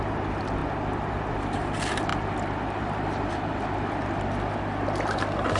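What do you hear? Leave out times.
River water lapping and sloshing at the shallows, with scattered small splashes and knocks, the loudest late on, over a steady low hum.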